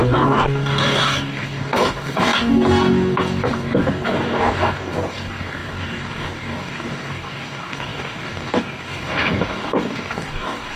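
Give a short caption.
A steady sizzling hiss with scattered sharp clinks and knocks, the sound of food frying in a pan while being stirred with a utensil.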